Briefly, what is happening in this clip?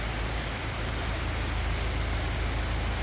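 Heavy tropical-storm rain falling steadily, an even hiss.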